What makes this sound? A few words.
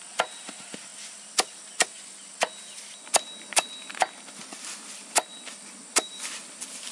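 chopping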